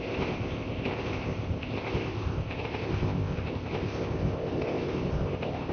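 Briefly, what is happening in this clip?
Train rolling along the track: a steady rumble with an even clickety-clack of wheels over rail joints.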